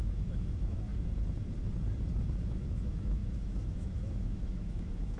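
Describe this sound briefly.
Cabin noise inside a Boeing 737-800 on landing.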